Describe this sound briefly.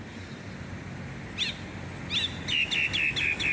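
Starling calling from an overhead wire in short clusters of sharp, falling whistled notes.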